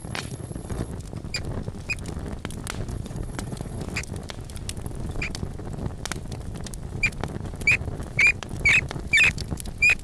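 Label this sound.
mouse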